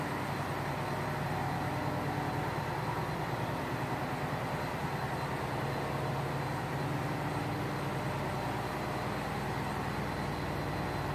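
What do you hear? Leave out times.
Loud, steady drone of a ship's engine room with its engines and machinery running: a deep hum with many steady tones layered over it, unchanging throughout.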